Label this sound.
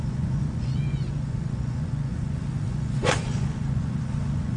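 golf club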